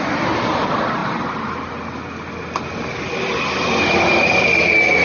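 A motor vehicle passing: a rising rumble that is loudest about four and a half seconds in, with a high whine that drops slightly in pitch as it goes by. A single sharp click just under two and a half seconds in.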